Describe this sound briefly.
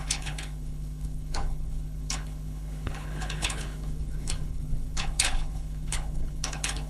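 A drum key turning the tension rods on a snare drum's batter head, giving small irregular clicks and ticks over a low steady hum. The head is being tightened a little at a time to raise its pitch.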